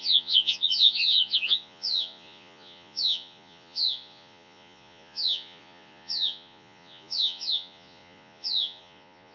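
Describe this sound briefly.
Lombok yellow white-eye (kecial kuning, a Zosterops white-eye) calling.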